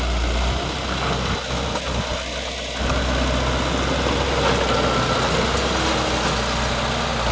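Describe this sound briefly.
Heavy diesel engine of earthmoving machinery running continuously, its level rising and falling as the load changes.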